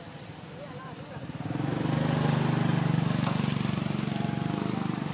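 A motor vehicle's engine passing by: it swells up about one and a half seconds in, is loudest in the middle, and slowly fades away toward the end.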